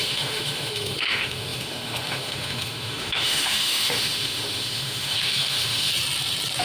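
Minced garlic sizzling in hot cooking oil while being stirred with a wooden spoon. The sizzle swells about three to four seconds in, and there are two sharp knocks, about a second in and about three seconds in.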